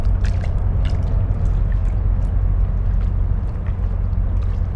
place revisited on a Saturday afternoon in winter. Coal frighters at work, a woodpecker in the tree, gentle waves of the river Spree.
(SD702, MKH8020)
14 January 2017, 13:40